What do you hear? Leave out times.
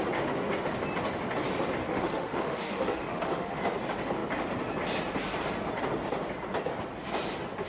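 Amtrak passenger cars rolling over the rails with a steady rumble and wheel clatter.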